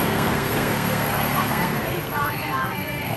Gongyuan St., Sanchong Dist., New Taipei City - Walking through the traditional market
Walking through the traditional market, Traffic Sound
Sony Hi-MD MZ-RH1 +Sony ECM-MS907
New Taipei City, Taiwan, February 2012